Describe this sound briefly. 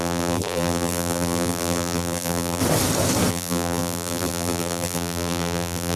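Wooden spoon stirring risotto rice with chopped dried porcini in a copper saucepan on a gas burner, making a few short scrapes against the pan.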